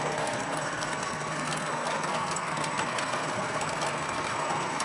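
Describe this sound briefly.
Thin stream of tap water running from a faucet into a sink: a steady splashing hiss, with scattered faint ticks.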